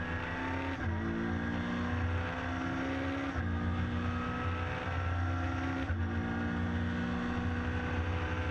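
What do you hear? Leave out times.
Honda engine of a Lotus race car heard from inside the cockpit, accelerating hard from the race start.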